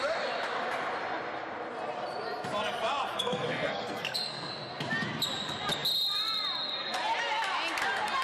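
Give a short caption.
Indoor basketball game sounds: a basketball bouncing on the hardwood court, sneakers squeaking in short high-pitched squeals, and players' and spectators' voices, all echoing in a large gym.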